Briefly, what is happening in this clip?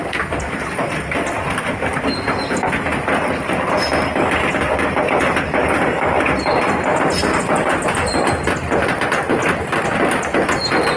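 Steady crackling patter, typical of rain falling on broad banana leaves and foliage.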